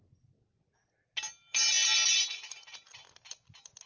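Steel saw chain and guide bar clinking and jangling as the chain is worked onto the bar of an angle-grinder chainsaw attachment. A short ringing clink comes about one and a half seconds in, followed by a louder metallic rattle that lasts about a second and then dies away into small clicks.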